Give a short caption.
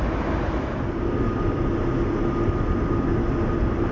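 Inland motor cargo ship's diesel engine droning steadily as it passes, with a few steady humming tones over the rush of water along the hull.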